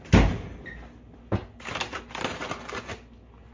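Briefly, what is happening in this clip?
Aluminium foil crinkling as it is pulled open over a disposable aluminium roasting pan, in two bouts of crackling.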